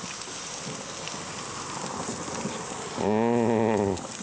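Thick pork neck steaks sizzling on the hot grate of a gas grill, a steady hiss, searing over full heat.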